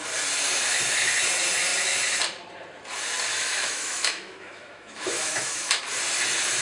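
A power tool running in several bursts that start and stop, the longest over two seconds, with a sharp knock near the end.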